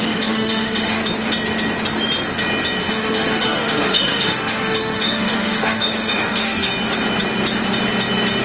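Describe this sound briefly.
Passenger cars of an excursion train rolling past a grade crossing: a steady rumble and rattle of wheels on rail. A rapid, evenly repeating ring from the crossing bell runs over it.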